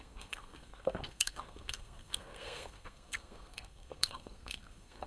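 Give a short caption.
Close-miked chewing and wet mouth sounds of a person eating rice and curry by hand, with many sharp, wet clicks and smacks throughout.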